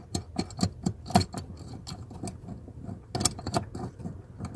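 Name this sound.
bolt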